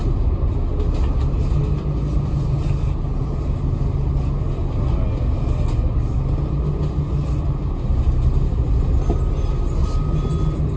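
Hong Kong KMB double-decker bus on the move, heard from inside: a steady engine hum over low road rumble, growing slightly louder about seven and a half seconds in.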